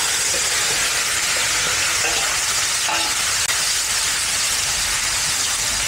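Cubes of tofu frying in hot oil in a wok, a loud steady sizzle that starts suddenly just after the beginning, while a metal spatula stirs them.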